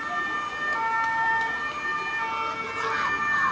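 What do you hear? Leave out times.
Police car's two-tone siren alternating between a high and a low note, growing louder as the car approaches.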